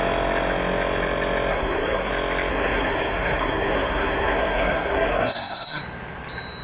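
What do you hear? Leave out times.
IMONS Mini capsule espresso maker brewing a shot: two short beeps as it is started.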